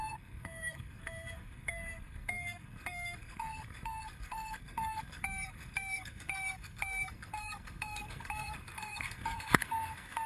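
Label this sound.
variometer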